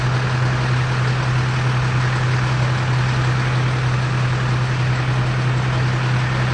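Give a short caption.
Steady low drone of idling emergency-vehicle engines, with indistinct voices in the background.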